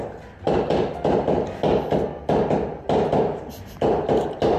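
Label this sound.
floor tapping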